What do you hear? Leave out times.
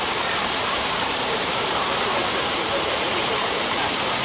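Water from the Fountain of the Four Rivers pouring steadily from its jets into the stone basin. People talk indistinctly in the background.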